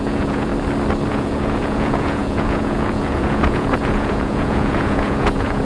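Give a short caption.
Small boat's outboard motor running at a steady speed, with wind on the microphone.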